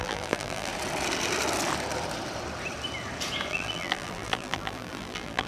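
Outdoor road ambience: a broad swell of traffic-like noise about half a second in, with scattered sharp clicks and a few short high chirps.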